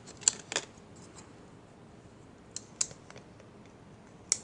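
Sharp clicks of a small red-handled spring clamp being handled, opened and snapped onto glued paper envelopes to hold them while the glue sets. About three clicks come in the first second, two around the middle and one near the end.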